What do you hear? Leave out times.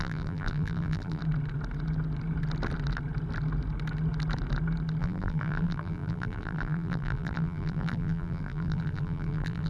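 Bicycle rolling over a rough dirt forest track, picked up by a camera mounted on the bike: a steady rumble of tyres and frame vibration, with scattered knocks and rattles from bumps and ruts.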